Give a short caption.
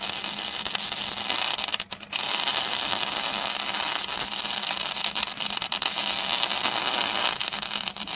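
MIG welder with 0.030 solid wire and shielding gas running a weld bead, a steady crackling arc, to build up fill on a log splitter's beam where the wedge broke off.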